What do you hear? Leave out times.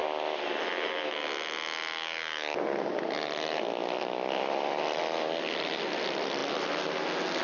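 Several 150 cc racing kart engines running at once, their pitches overlapping and repeatedly rising and falling as the karts accelerate out of corners and pass by.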